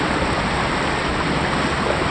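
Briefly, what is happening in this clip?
Steady, even rushing noise aboard a sailboat under engine power: water moving along the hull and air over the microphone, with a faint low engine hum beneath.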